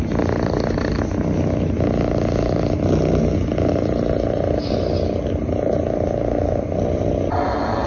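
Calico cat purring steadily while stroked under the chin, the purr swelling and easing with each breath about every two seconds.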